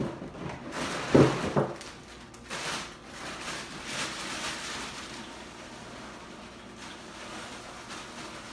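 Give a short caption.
Plastic inner bag of Special K cereal crinkling and rustling as the flakes are shaken out of it into a blender jar, a steady crackly hiss.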